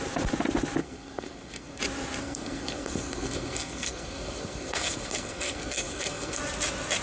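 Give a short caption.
Knife blade scraping the scales off a snake's skin over a metal wok.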